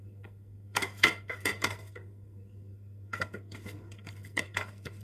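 Two flurries of light, sharp clicks and clinks of kitchenware, each lasting a little over a second, over a low steady hum.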